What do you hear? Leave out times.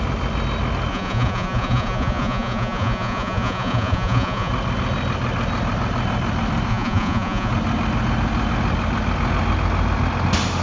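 Sinotruk HOWO heavy truck's diesel engine running steadily, growing louder as the truck draws near.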